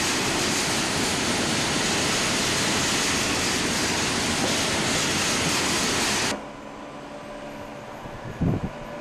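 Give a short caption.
EWS bogie coal hopper wagons rolling past at speed: a loud, steady rush of wheels on rail.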